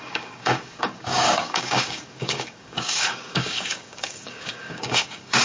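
Paper trimmer cutting a sheet of vellum, then the stiff vellum sheet and its cut-off strip being slid and handled on the trimmer. It is a run of sharp clicks, the loudest about half a second in and near the end, with short rasping, crinkly rustles between them.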